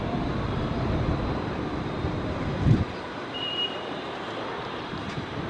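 Airbus A330-300 airliner on final approach, its jet engines a steady low rumble. The low rumble drops away abruptly about three seconds in, just after a short thump, and a brief high beep follows.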